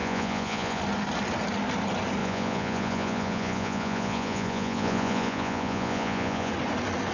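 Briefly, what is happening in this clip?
A 1968 Camaro drag car's engine running at a steady, loud idle, with no revving or launch.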